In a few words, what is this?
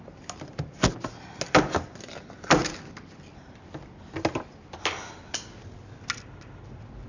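objects handled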